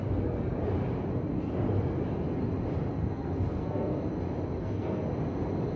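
Underground electric train in a tunnel: a steady rumble of the train and its wheels on the rails.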